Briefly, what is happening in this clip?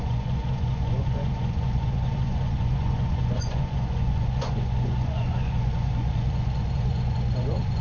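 1978 Mitsubishi Celeste's 1.6-litre four-cylinder engine, breathing through twin Dell'Orto dual-barrel carburettors and an open exhaust with a Remus muffler, idling steadily.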